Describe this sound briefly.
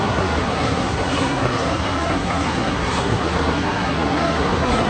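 Steady road-traffic noise with vehicle engines running close by, a low hum under an even rush. There are a few brief knocks.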